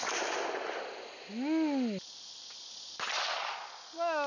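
Two gunshots about three seconds apart, each a sharp crack that trails off in an echo for most of a second, during target shooting at cans and bottles. Short pitched 'oh!'-like exclamations from a person follow each shot, one rising and falling, the other falling.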